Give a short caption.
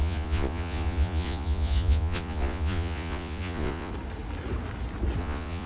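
Wind buffeting the microphone in a low, unsteady rumble.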